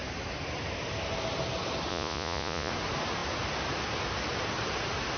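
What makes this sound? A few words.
noise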